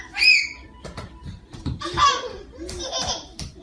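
Toddlers squealing and laughing in high-pitched shrieks, loudest right at the start and again near the middle, with a few sharp clicks in between.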